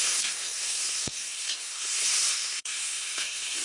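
Vegetables frying in hot oil in an iron kadhai, sizzling steadily, while a metal spatula scrapes and stirs against the pan a few times.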